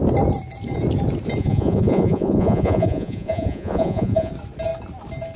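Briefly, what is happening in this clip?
Livestock bells clinking.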